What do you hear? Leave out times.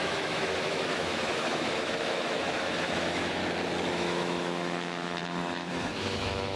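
Electric motor and propeller of a small experimental electric aircraft running as it taxis.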